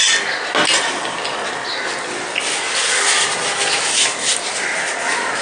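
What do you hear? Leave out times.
Stainless-steel plate clattering on the table as it is set down.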